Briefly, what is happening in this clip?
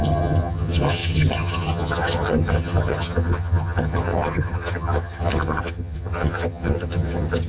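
Underwater sound picked up by a camera during a free dive: a muffled low rush and gurgle of water, scattered with irregular clicks and a few louder knocks.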